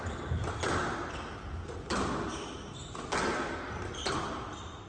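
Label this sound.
squash ball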